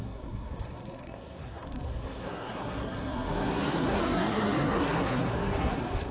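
Small sea waves breaking and washing up a sandy beach, a steady surf hiss that swells to its loudest about four and a half seconds in, with wind buffeting the microphone.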